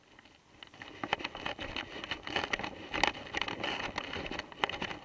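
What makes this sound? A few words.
footsteps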